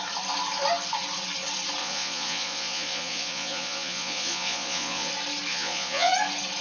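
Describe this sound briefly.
Tap water running steadily into a plastic bucket, with a few brief knocks and splashes.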